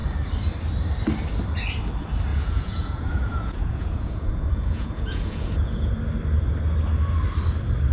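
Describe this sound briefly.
Chef's knife cutting a log of naan dough on a wooden cutting board, the blade knocking the board in a few sharp taps.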